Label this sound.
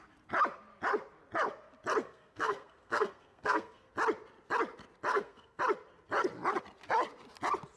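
dog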